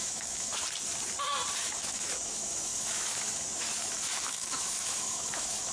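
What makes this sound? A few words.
chicken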